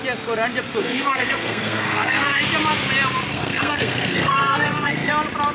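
A man speaking while a motor vehicle passes in the background; its engine and road noise swell and fade over a few seconds.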